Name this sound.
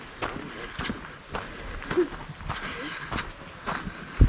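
footsteps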